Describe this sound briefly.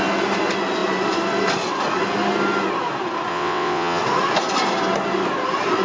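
Automated side-loader garbage truck running its diesel engine while the hydraulic arm grabs, lifts and dumps a plastic wheeled cart.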